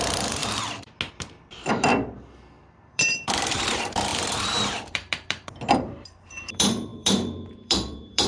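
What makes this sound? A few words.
impact wrench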